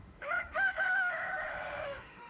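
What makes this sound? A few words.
rooster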